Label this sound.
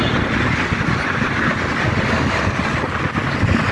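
wind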